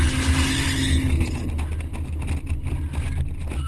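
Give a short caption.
BMW 130i's 3.0-litre straight-six engine revving through a drift, heard under heavy wind buffeting on a camera mounted outside the car.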